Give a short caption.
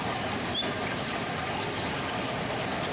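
Steady trickling, running water, with a few faint high bird chirps over it.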